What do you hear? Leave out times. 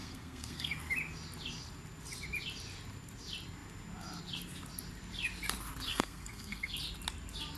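Muscovy ducklings peeping: many short, high calls, each falling in pitch, with a few sharp clicks among them.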